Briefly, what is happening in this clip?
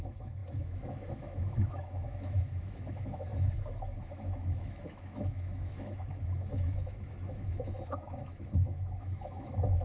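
Water splashing and gurgling along the hull of an outrigger sailing canoe under way, over a low, uneven rumble of wind on the microphone.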